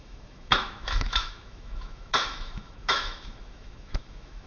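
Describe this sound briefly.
Scattered airsoft gunfire: sharp single shots and short bursts at irregular intervals.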